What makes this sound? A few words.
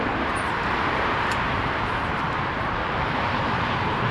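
jet airliner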